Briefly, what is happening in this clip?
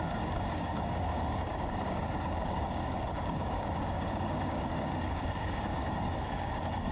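On-board sound of a 410 sprint car's methanol-burning V8 engine running at a steady, even speed without revving up or down, loud and close from the cockpit.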